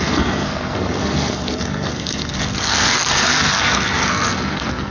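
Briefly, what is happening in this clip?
Car-wash sponges soaked in detergent being squeezed by hand, the foam squelching and crackling with bursting bubbles. It comes in slow swells as the grip tightens and lets go, with a few sharp wet pops.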